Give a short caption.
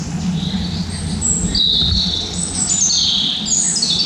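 Woodland birdsong: several birds singing and chirping.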